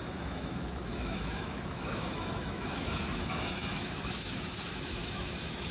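A train's wheels squealing on the rails: a high-pitched squeal that comes in about half a second in and is loudest in the middle, over a steady low rumble in the station hall.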